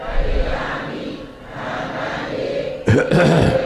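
A man clears his throat loudly about three seconds in, after a stretch of faint murmuring.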